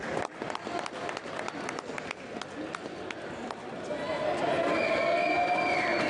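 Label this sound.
clapping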